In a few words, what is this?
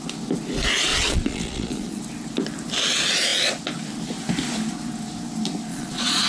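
rotary cutter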